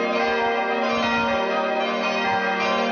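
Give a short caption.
Full peal of five swinging church bells ringing together, their strokes overlapping continuously: four bells cast by Friedrich Wilhelm Schilling in 1962, tuned g', b-flat', c'' and d'', and one cast by Mathias Stapf in 1772, tuned e-flat''.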